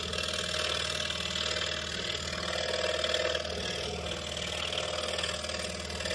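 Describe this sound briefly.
Pegas scroll saw running with a No. 3 reverse-tooth blade, cutting a small dinosaur shape out of a wooden key fob blank. A steady motor hum with the blade's cutting noise swelling and easing as the piece is turned through the cut.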